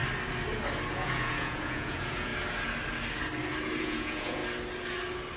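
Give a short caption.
Steady street ambience: a vehicle engine hum under an even hiss.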